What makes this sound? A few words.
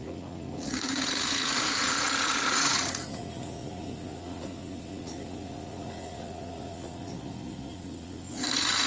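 overlock machine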